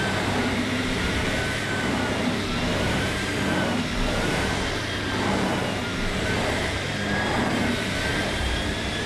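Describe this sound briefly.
Sebo Airbelt E1 Pet 1200-watt cylinder vacuum cleaner running with its full-size turbo brush pushed back and forth over carpet: a steady motor whine over a low hum, its pitch rising and dipping slightly, not too noisy.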